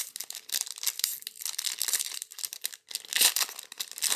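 Foil booster-pack wrapper being torn open and crinkled by hand: dense crackling with sharp snaps, pausing briefly about three seconds in, then louder tearing bursts near the end.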